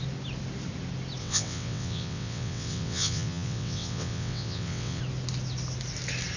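Palestinian sweet lime being peeled by hand, the rind tearing quietly, with two sharp snaps about one and three seconds in, over a steady low hum.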